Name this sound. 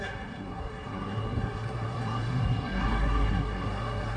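truck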